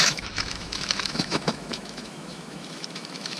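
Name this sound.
birch bark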